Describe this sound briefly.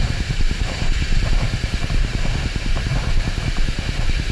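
Wind rumbling on the microphone of a body-worn camera and footsteps on a woodland path, over the steady rush of a small stream.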